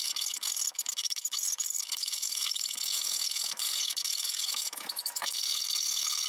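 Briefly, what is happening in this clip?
Flat file rasping back and forth across the edge of a wooden hand saw handle blank, shaping its curves.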